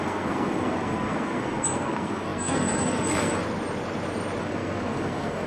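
City street traffic noise: a steady hum of passing cars. About one and a half to two and a half seconds in it swells, with a brief high squeal and then a short hiss.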